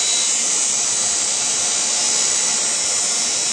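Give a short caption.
Table saw running and cutting miters through a clamped stack of plywood boards held in a compound miter jig.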